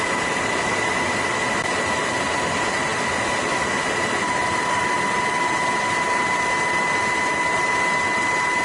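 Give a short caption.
Steady engine noise.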